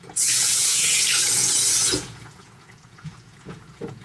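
A kitchen tap running for about two seconds, starting and stopping abruptly.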